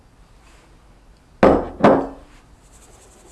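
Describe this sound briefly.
A heavy glass Pyrex measuring cup is set down on a wooden table with a sharp knock.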